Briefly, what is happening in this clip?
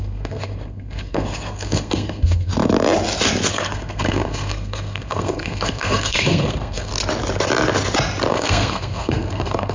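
A cardboard carton is torn open by hand.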